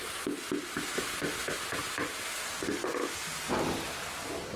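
Chicken in teriyaki sauce sizzling on a hot cast-iron Dutch oven lid. A wooden spatula clicks and scrapes against the iron about a dozen times in the first three seconds as the meat is spread around, then the steady sizzle carries on alone.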